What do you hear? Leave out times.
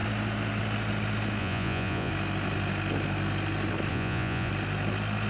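Case 580M Series II backhoe's four-cylinder diesel engine running steadily, its speed stepping up and down a few times as the machine is worked.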